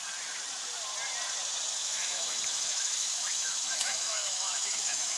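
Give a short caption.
Distant voices of players and spectators calling out across an open playing field.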